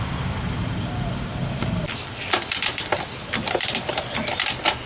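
Ratcheting spanner clicking in short rapid bursts, about four bursts, as a nut is undone. A low steady background hum stops about two seconds in.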